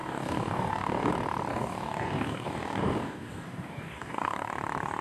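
Wind rumbling on the microphone over surf on a busy beach, with a steady high-pitched whine that drops out about halfway through and returns near the end.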